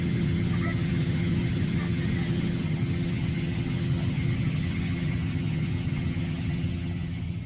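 Steady low hum inside the cabin of a Boeing 777-300ER taxiing on its engines at idle, with a thin steady high whine above it. The sound fades out near the end.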